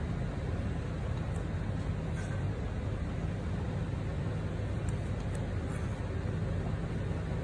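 Steady low drone of commercial kitchen machinery, with a few faint taps of a knife on a wooden cutting board and a sharper click near the end.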